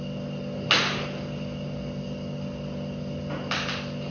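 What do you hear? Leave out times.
A handful of short clicks and knocks, about five spread out, as a screwdriver and plastic office-chair parts are handled during assembly, over a steady low hum.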